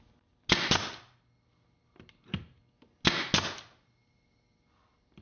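Pneumatic 18-gauge brad nailer (Porter-Cable) firing twice into white oak, about two and a half seconds apart. Each shot is a sharp crack trailing off in a short hiss.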